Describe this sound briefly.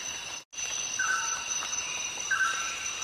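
Nature ambience: a steady high insect drone with birds calling in short chirps, some sliding in pitch.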